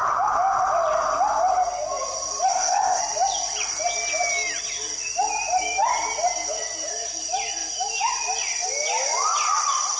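Tropical rainforest ambience: many birds or other forest animals giving short, mostly rising whistled call notes, several a second, with higher chirps among them, over a steady high insect drone.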